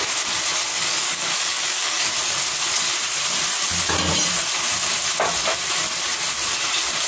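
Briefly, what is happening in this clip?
Onions, garlic and tomatoes frying in a stainless-steel pan on a gas burner, a steady sizzle, with a few sharp knocks from stirring against the pan.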